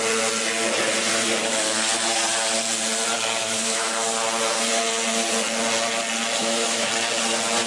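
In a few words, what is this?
pressure washer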